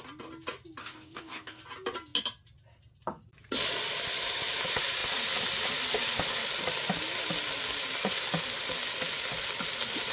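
Leafy greens sizzling loudly in a hot pot over a wood fire as they are stir-fried, with small clicks of the stirring utensil against the pot. The sizzle starts abruptly about four seconds in, after a few light knocks and clinks of bowl and pot.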